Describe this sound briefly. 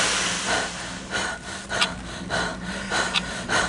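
A man exhaling hard into a large clear plastic bag to inflate it.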